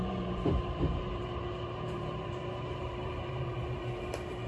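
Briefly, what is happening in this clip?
In-cabin running sound of an early-type Tokyu 7000 series electric train (set 7107F, Toshiba IGBT VVVF): a steady whine from the traction drive over wheel-on-rail rumble, running at an even speed.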